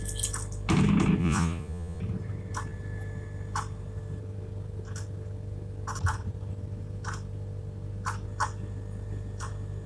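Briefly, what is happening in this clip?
Kitchen handling sounds: a metal fork tapping and scraping in a plastic bowl of yogurt, with short wet squishing sounds as ingredients are mixed and a lemon is squeezed in. A faint steady hum sits underneath.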